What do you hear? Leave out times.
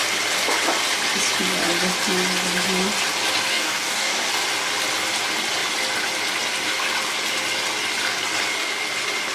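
Chicken and potato curry simmering in a karahi, a steady sizzling hiss, as wet chopped spinach is scraped in with a silicone spatula.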